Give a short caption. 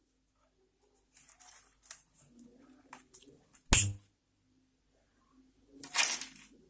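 Small cutters snipping through rolled newspaper tubes one at a time.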